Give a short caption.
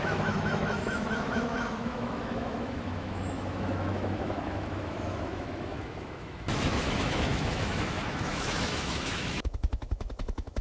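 Helicopter running close by with its rotor turning, a steady low hum.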